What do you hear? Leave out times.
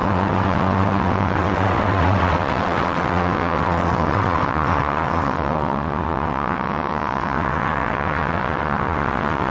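Steady road traffic on a busy city street.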